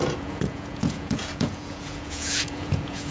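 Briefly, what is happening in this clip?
Rubber mallet tapping a bluestone flag down to set it in its bed: about a dozen dull, sharp knocks at an uneven pace.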